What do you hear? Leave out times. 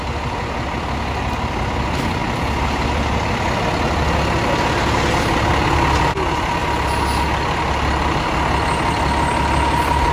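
A parked fire engine's diesel engine running steadily.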